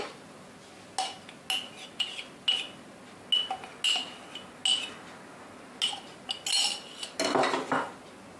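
Light, irregular clinks and taps of kitchenware as a cup and a plastic mixing bowl are handled while ingredients go in: about fifteen sharp knocks, some ringing briefly, with a cluster of louder ones near the end.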